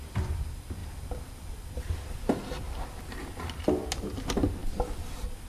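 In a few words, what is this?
clicks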